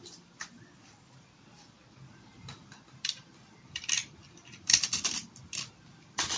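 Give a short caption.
Plastic Lego bricks clicking and rattling as they are handled and pressed together.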